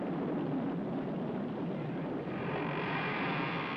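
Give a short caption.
A thunderclap.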